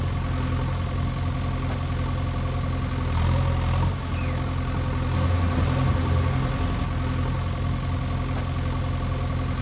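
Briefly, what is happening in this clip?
Tractor engine idling steadily, a low even rumble that keeps the same pitch with only slight swells in level.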